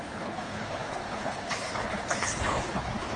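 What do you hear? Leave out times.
Fuji Ace EC201 palletizing robot and roller conveyors running.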